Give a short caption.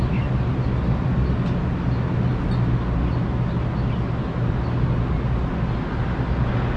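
Steady low hum of city traffic rising from the streets below.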